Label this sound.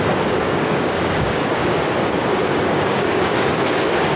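noise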